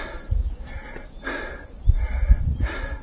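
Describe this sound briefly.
Outdoor mountain-top ambience.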